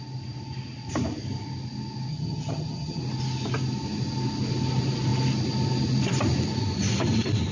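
Toilet paper roll bagging machine running: a steady mechanical hum with a thin high whine, broken by several sharp clacks of its pusher and sealing gear, and a short loud burst of noise near the end.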